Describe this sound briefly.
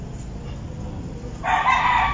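Roosters crowing.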